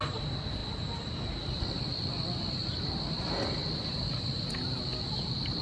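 Steady high-pitched trilling of insects in the surrounding vegetation, with a low background hum beneath it; the sound drops out for an instant near the start.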